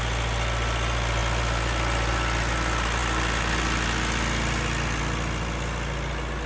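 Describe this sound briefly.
Massey Ferguson 265 tractor's four-cylinder diesel engine working steadily under load while pulling a three-furrow plough.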